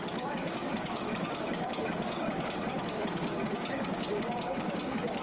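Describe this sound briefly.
Vintage multi-cylinder stationary gas engine with large flywheels being started.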